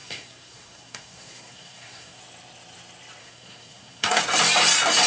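Cold cream poured from a carton into a hot sauté pan of reduced cognac, hitting the pan with a sudden loud sizzle about three and a half seconds in that keeps going. Before that there are only a couple of light knocks.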